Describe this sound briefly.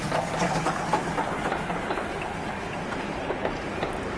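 Steam-hauled passenger train, a Polish 0-8-0T Slask tank engine with its coaches, passing close by.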